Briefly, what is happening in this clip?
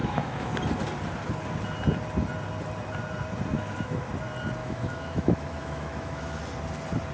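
Car driving slowly, heard from inside the cabin.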